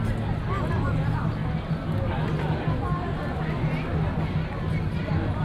Baixi, Tongxiao Township 苗栗縣 - Traditional temple fair
Matsu Pilgrimage Procession, Crowded crowd, Fireworks and firecrackers sound